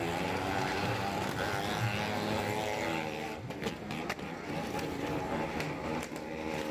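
Engines of vehicles riding round the wall of a well of death, running steadily with their pitch wavering up and down as they circle, and a few sharp clicks about halfway through.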